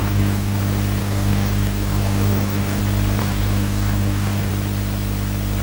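Steady low electrical hum with an even hiss from an old film soundtrack, with nothing else on top of it.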